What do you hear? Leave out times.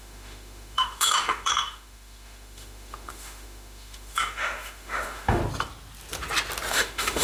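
Metal scooter engine parts being handled on a workbench.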